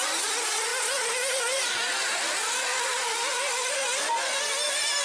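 Several 1/8-scale nitro off-road buggies racing, their small two-stroke glow-fuel engines buzzing at high revs, rising and falling in pitch as they accelerate and brake, overlapping into one steady wail.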